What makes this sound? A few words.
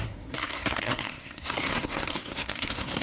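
plastic wrapping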